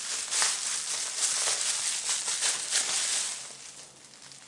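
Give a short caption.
Plastic bubble wrap crinkling and rustling as it is pulled off a camera lens, in two spells.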